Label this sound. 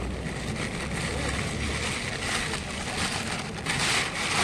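pigeon wings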